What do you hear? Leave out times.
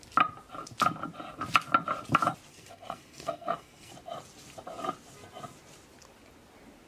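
Garlic cloves being crushed and ground with a stone roller on a shil-pata grinding stone: a series of sharp knocks and scrapes of stone on stone, closer together early on.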